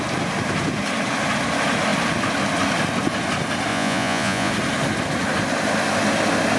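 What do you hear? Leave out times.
Case IH Axial-Flow 8230 combine harvester running steadily under load while cutting wheat: a continuous engine and threshing drone.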